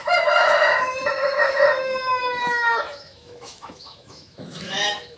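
A rooster crowing once: a long, ringing call of about three seconds that drops in pitch at the end. A brief second animal call follows near the end.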